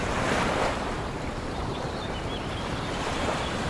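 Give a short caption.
Sea waves washing in, in slow surges.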